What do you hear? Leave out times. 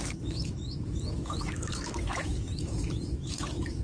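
Outdoor water-side ambience.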